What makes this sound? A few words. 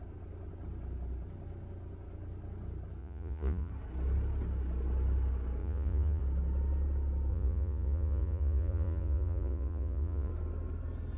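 truck engine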